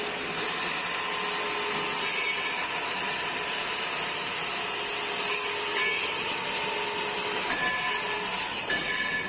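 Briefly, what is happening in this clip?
A paper dona (bowl) making machine running: a steady, loud mechanical noise with a strong hiss.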